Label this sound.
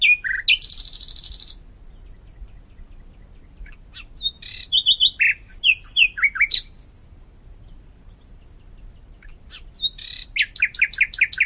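bird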